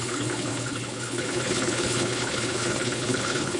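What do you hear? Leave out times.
Domestic zigzag sewing machine running steadily at speed, stitching a dense zigzag satin stitch.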